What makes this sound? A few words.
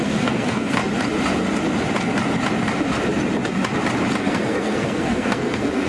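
steam train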